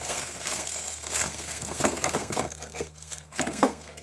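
Clear plastic bag around a new angle grinder crinkling and rustling as the tool is handled and unwrapped from its cardboard box, with irregular sharper crackles throughout.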